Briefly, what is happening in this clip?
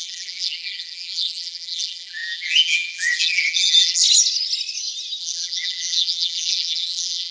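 Dawn chorus: many songbirds singing at once, their short notes and phrases overlapping densely.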